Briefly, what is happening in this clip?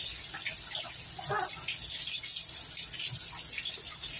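Kitchen tap running onto long eggplants as they are rubbed and turned by hand, the stream splashing and spattering unevenly off the wet skins.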